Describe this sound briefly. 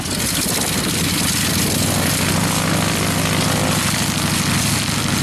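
Radial engine of a Max Holste Broussard running at low power as the aircraft taxies past, its pitch rising and falling.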